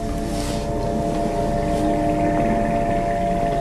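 A faint, steady drone of a few held tones over a low hum, running without change.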